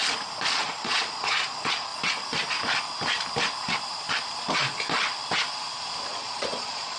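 Wooden spoon tapping and scraping a plastic chopping board as the last pieces of chopped peppers, onion and mushroom are knocked off into a pot: irregular sharp clicks, a few a second, that stop about three-quarters of the way through. A steady hiss runs underneath.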